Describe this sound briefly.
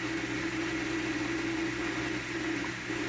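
A steady mechanical hum, as of a small motor running.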